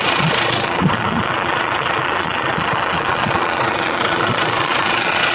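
John Deere tractor's diesel engine running steadily as it pulls a field cultivator across worked ground, growing louder as it approaches near the end. A short low thump about half a second in.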